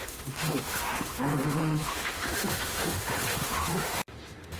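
Several excited dogs crowding to be petted, with short whines and panting over scuffling paws on dirt. The sound cuts off suddenly about four seconds in.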